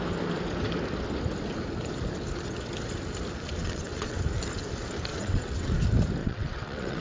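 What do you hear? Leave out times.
Wind rumbling on the microphone of a bicycle-mounted camera while riding, over the hiss of tyres rolling on asphalt.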